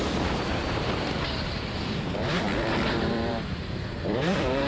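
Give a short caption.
Several 85cc two-stroke motocross bikes revving hard, their engine pitch repeatedly rising and falling as the riders open and close the throttle and shift, with more than one bike heard at once.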